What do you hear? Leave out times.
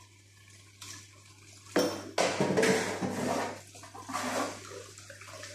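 Kitchen tap running into a stainless steel sink, the water splashing over hands rinsing shrimp under the stream.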